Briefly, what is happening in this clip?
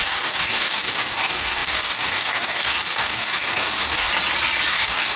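Chicken breasts frying in hot oil in a stainless steel skillet: a steady sizzle that swells louder at times. There are a few sharp clicks over it.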